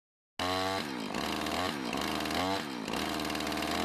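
Husqvarna two-stroke chainsaw engine cutting in suddenly about half a second in and running loud, its revs rising and falling several times.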